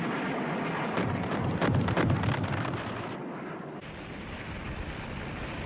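Aerial bombs exploding over a steady rumble: a quick cluster of loud blasts about one to three seconds in, then a steady rushing noise.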